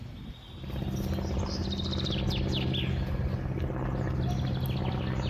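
Songbirds chirping, with a burst of quick falling notes about one and a half to two and a half seconds in. Beneath them a steady, even motor-like hum starts about half a second in and carries on.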